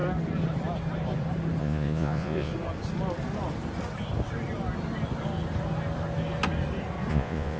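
Background voices over a steady low hum, with one sharp click about six and a half seconds in.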